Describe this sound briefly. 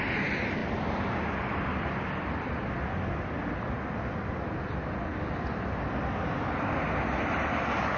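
Road traffic noise from cars passing on a multi-lane road.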